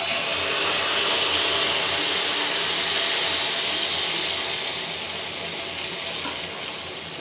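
Malpua batter hitting hot oil in a kadai and frying: a sizzle that starts suddenly a moment in and slowly eases off.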